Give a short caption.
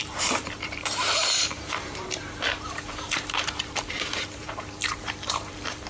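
Close-miked chewing and biting of sushi rolls: soft irregular mouth clicks and smacks.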